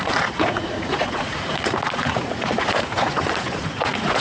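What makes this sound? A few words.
footsteps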